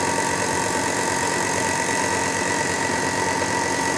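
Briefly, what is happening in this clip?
Air compressor running steadily, feeding a spray gun that hisses as it sprays clear lacquer onto wood.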